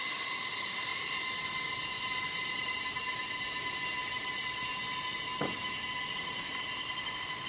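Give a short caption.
A steady high-pitched droning hiss with several constant whining tones.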